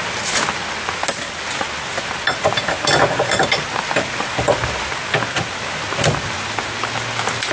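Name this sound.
impact wrench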